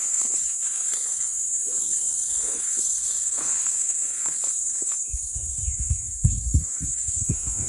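A steady, high-pitched chorus of insects in dry bush, with footsteps brushing through dry grass. From about five seconds in come heavier, irregular thuds of footfalls.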